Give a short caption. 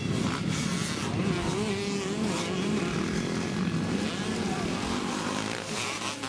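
Motocross dirt bike engines revving, their pitch rising and falling as riders ride over a jump on the dirt track.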